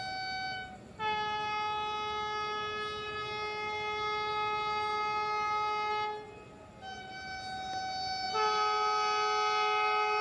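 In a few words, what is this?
train horn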